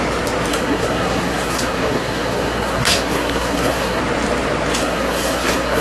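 Scissors snipping through the cardboard of a record mailer: a few faint clicks and one sharper click about two and a half seconds in, over a steady background hiss.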